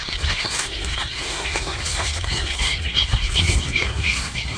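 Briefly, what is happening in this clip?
A flock of birds calling in a dense, overlapping chorus of short high calls, over a low wind rumble.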